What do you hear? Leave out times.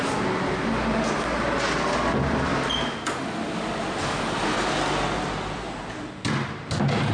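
Wooden door being opened and shut.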